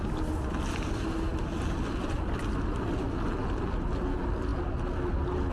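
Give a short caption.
Wind buffeting the microphone of a camera riding on a moving bicycle: a steady low rumble with a faint tone that drifts slowly in pitch.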